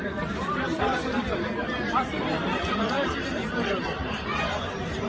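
Indistinct chatter: several voices talking over one another, no single voice clear.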